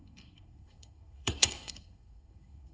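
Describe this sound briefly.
Parts of a Hot Wheels die-cast toy car, its plastic base and interior tub, clicking and tapping as they are handled and set down on a cutting mat, with a low steady hum underneath.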